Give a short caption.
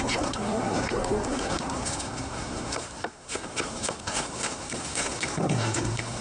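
Skewered meat sizzling and crackling over hot charcoal, a steady hiss with scattered pops and clicks.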